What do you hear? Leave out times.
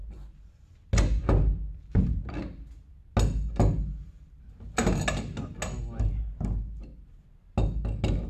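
Irregular knocks, clanks and thunks of hand tools working on the steel brush housing of a Cat BU118 sweeper attachment during a brush change.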